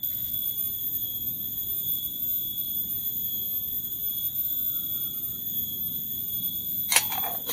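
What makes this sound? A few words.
insects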